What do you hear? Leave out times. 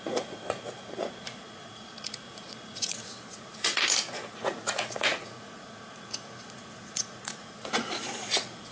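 Scattered sharp clicks and taps of small hard plastic parts being handled: a microSD card being picked up and plugged into a card reader.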